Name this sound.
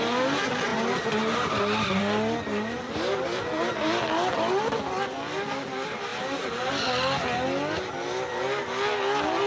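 drift car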